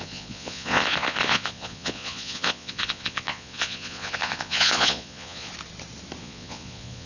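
Paper pages of a coloring book being handled and turned by hand, rustling and crackling in two bursts, about a second in and again around five seconds, with light scattered paper ticks between.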